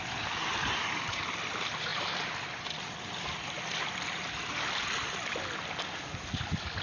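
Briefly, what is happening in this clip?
Small waves washing gently onto a sandy beach in a steady hiss that swells and fades.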